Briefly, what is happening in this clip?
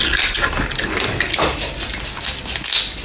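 Close-up eating sounds: chewing and sucking crab meat off pieces of shell, with frequent sharp clicks of shell and a spoon against a ceramic bowl.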